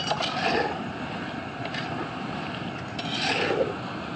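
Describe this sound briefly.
Nimki frying in hot oil in an iron kadai, with a steady sizzle. A metal spatula scrapes and clinks against the pan a few times.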